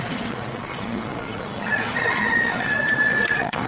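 A single long held call, most like a bird's, from about two seconds in for about a second and a half, followed by two sharp clicks.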